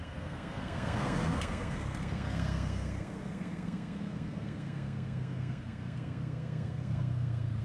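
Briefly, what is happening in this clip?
Motorcycle engine running.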